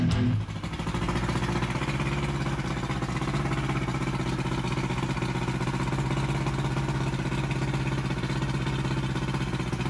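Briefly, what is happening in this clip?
1987 Johnson 90 HP two-stroke V4 outboard running at a steady idle, started for the first time in eight years.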